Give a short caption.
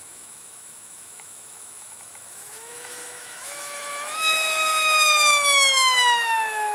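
Electric motor and propeller of a 6-cell foamboard RC speed plane whining past overhead.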